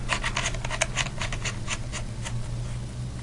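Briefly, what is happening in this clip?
Small irregular clicks and scrapes of an air hose's threaded metal fitting being screwed by hand onto the outlet of a small airbrush compressor.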